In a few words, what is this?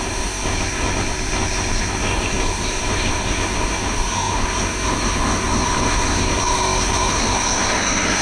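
model aircraft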